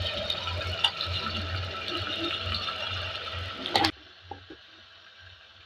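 Raw beef pieces sizzling and crackling in hot oil and fried spice paste in a pressure cooker. The sizzle cuts off suddenly a little past halfway, leaving only a faint low hum.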